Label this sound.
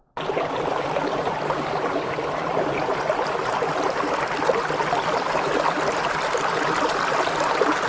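stream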